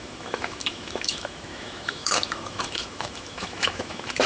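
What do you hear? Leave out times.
Close-miked mouth sounds of a man biting and chewing a pistachio kulfi ice cream bar: a steady scatter of short wet clicks and smacks.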